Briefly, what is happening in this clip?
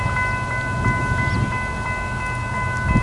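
Distant BNSF intermodal freight train approaching at speed.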